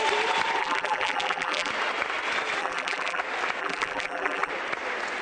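Large audience applauding and cheering, a dense steady clatter of many hands, with a voice calling out briefly near the start.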